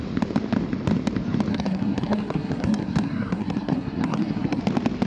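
Fireworks going off: many rapid, irregular sharp cracks and pops from crackling bursts and fountains, over a steady low rumble.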